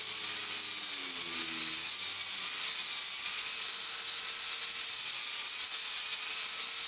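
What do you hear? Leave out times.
Power drill spinning a sanding disc against a wooden knife handle: a steady motor whine over the hiss of sanding.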